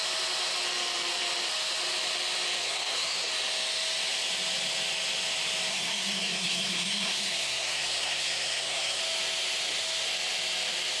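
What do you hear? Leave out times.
A couple of brief knocks.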